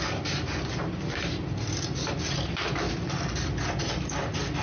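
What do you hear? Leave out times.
Scissors cutting through a sheet of card, a steady run of quick snips.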